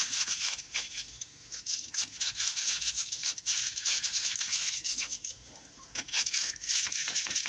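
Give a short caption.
Spatula scraping and crackling across a foil-lined baking pan as it slides under baked, breadcrumb-crusted bass fillets. It comes in several stretches of rapid scratching, with short pauses between them.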